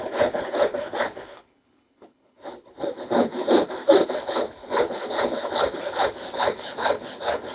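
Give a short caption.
Dovetail saw, freshly re-toothed to 12 teeth per inch with no set and no final sharpening, cutting into a piece of wood with quick back-and-forth strokes.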